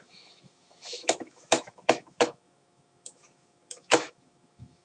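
A few short, sharp clicks in a small room: four in quick succession about a second in, then one more near the end.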